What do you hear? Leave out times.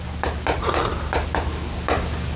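Chalk tapping and scratching on a chalkboard while Korean characters are written.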